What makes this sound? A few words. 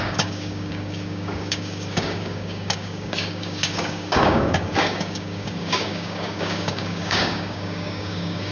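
machine hum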